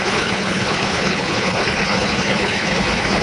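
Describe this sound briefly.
Large engine lathe running with a steady mechanical hum from its motor and gearing.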